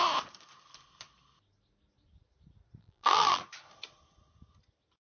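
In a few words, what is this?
airsoft grenade shell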